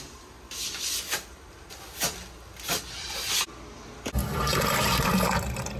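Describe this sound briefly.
A sharp knock.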